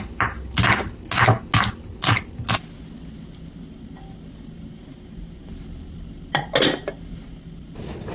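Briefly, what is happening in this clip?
Glassware and a utensil clinking and tapping in scattered clicks and knocks as egg and soft tofu are mixed in a glass cup.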